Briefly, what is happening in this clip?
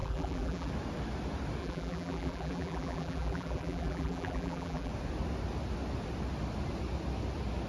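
Steady outdoor rush of noise from water flowing in an urban stream, blended with city hum and faint murmur of passers-by.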